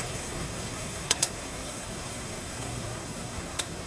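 Pork back ribs sizzling steadily as they grill, with a few sharp clicks about one and a half seconds in and again near the end.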